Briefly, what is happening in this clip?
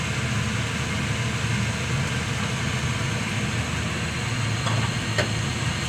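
Tocino boiling in its marinade in a frying pan on a gas stove: a steady low rumble and hiss.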